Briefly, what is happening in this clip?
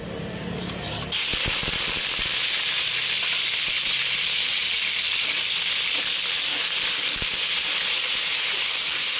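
Diced pork going into hot cooking oil in a wok.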